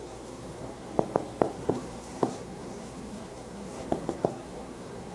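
Several short, sharp taps over a faint steady hum: five spread over about a second and a half, then three more in quick succession about four seconds in.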